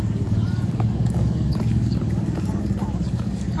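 A steady low engine-like rumble with a fast pulse, running without change.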